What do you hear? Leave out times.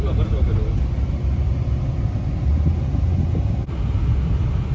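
Steady low rumble of a car's engine and tyres heard from inside the cabin while driving in slow, heavy highway traffic.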